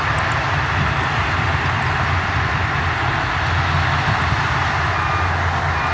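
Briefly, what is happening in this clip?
Diesel engines of Shantui DH17C2 bulldozers and dump trucks running steadily.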